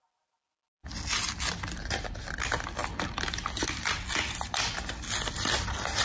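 A cardboard-and-plastic blister pack being torn open by hand: paperboard ripping and crinkling, broken by many sharp snaps and clicks. It starts about a second in, after silence.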